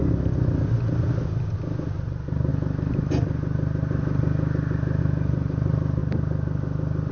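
Fiat 500 Turbo's exhaust, heard at the tailpipe, as the car rolls to a stop. From about two seconds in, its 1.4-litre turbocharged four-cylinder settles into a steady idle.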